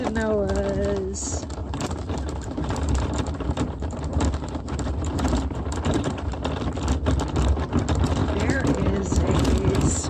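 Wheels rolling over a gravel road, a steady low rumble under a dense patter of small stones crackling and popping. A person's voice is heard briefly at the start.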